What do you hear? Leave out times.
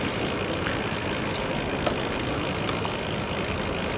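Giant FastRoad Advanced 1 bicycle riding along a paved path, picked up by a handlebar-mounted camera: steady wind and tyre noise with a few sharp clicks and knocks scattered through it.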